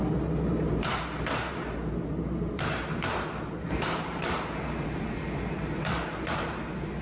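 Pneumatic nail gun firing eight sharp shots in pairs, nailing a wooden trim board to the wall. A low steady hum stops about half a second in.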